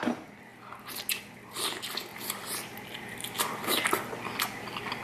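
Close-miked eating sounds: a person biting and chewing sauce-dipped lobster tail meat, with wet smacks and short mouth clicks scattered through.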